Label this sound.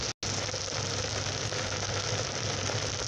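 frying food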